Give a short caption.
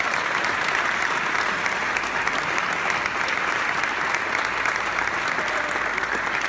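A crowd applauding.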